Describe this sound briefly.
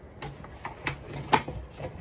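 A handful of sharp knocks and clicks at irregular intervals, the sound of objects being handled and set down, over a low rumble of handling noise.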